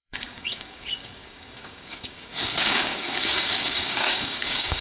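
A sharp whack from a swung wooden stick a little past halfway, followed by about two seconds of rustling and swishing through dry leaves and brush.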